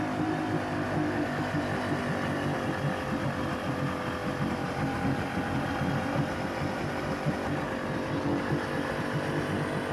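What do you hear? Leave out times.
A 2001 Yamaha OX66 225 HP outboard, a two-stroke V6, running steadily out of the water on a flush water supply, its pitch wandering slightly.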